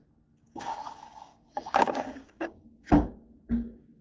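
Close handling noise: a light tap, two bursts of crinkly rustling, then two dull thumps in the last second as the camera is moved.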